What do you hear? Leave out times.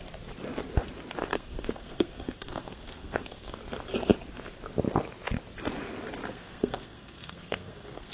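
A person chewing and biting a strawberry and whipped-cream sandwich close to the microphone: irregular soft bites and short wet mouth clicks.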